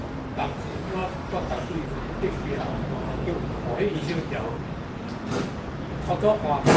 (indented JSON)
{
  "title": "Ln., Yanji St., Tucheng Dist., New Taipei City - Motorcycle repair shop",
  "date": "2012-02-16 15:07:00",
  "description": "Motorcycle repair shop, Traffic Sound\nZoom H4n +Rode NT4",
  "latitude": "24.98",
  "longitude": "121.47",
  "altitude": "26",
  "timezone": "Asia/Taipei"
}